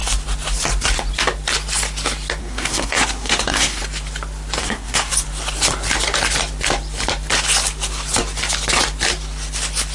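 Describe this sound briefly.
A deck of oracle cards being shuffled by hand: a long run of quick, light clicks of card against card.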